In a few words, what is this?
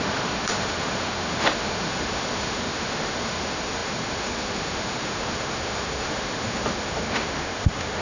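ambient noise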